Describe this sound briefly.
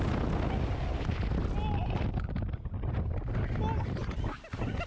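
Inflatable raft sliding fast down a ski jump.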